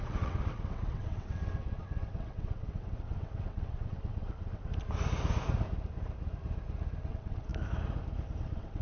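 Harley-Davidson Sportster 883's air-cooled V-twin idling steadily, with brief rushes of hiss over it, the loudest about five and a half seconds in.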